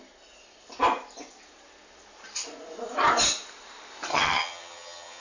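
Small dog barking: about five short, sharp barks at uneven intervals, two of them in quick succession.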